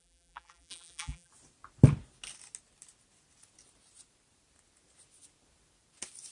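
A hot glue gun set down on a table with a single dull thud about one and a half seconds in, among light clicks and rustling of construction paper as a paper leaf is handled and pressed onto a stem.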